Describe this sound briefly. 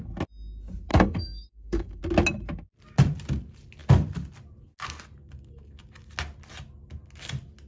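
Handling noise from food packs: drink boxes and bottles knocked and set into a refrigerator door bin with a run of thunks and clatters. Later, scissors snip and plastic shrink-wrap crinkles and tears as a pack of plastic jelly cups is cut open on a wooden table.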